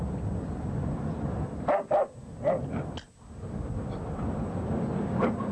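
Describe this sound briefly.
Short, sharp animal calls over a steady background noise.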